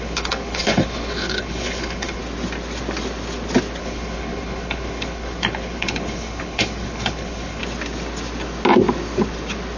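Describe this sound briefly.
Scattered clicks, snips and knocks of hand tools and a power-supply circuit board being handled on a bench mat: flush cutters snipping, the board knocked and set down, a screwdriver at work.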